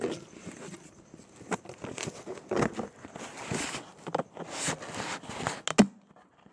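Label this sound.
rustling grass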